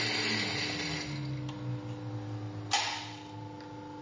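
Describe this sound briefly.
Commercial coffee burr grinder running with a steady motor hum while it is purged.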